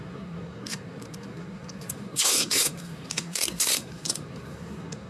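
Black gaffer's tape being handled: a half-second noisy rip of tape about two and a half seconds in, then a quick cluster of short, sharp, louder sounds about a second later as a strip is separated.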